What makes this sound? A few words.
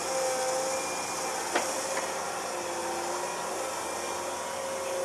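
excavator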